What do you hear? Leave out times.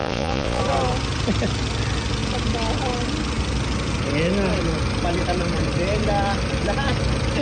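Honda Accord engine idling steadily under the open hood. It is running hot with the coolant boiling, which the mechanic takes for a thermostat that probably no longer opens.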